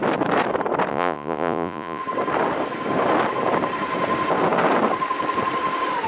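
Quick Wood RO1100 brush sanding machine running with a steady whine, which falls in pitch near the end as the machine is switched off and spins down. Wind buffets the microphone throughout.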